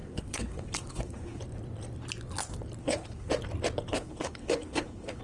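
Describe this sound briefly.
Close-miked chewing of soft fried luchi with curry.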